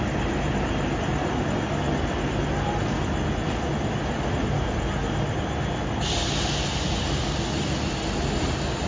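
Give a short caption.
Diesel-electric multiple unit (DEMU) passenger train running away along the track, a steady low engine hum and rolling noise.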